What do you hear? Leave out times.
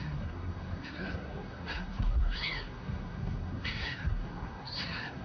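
Birds honking: many short, arched calls in quick groups, over a low rumble.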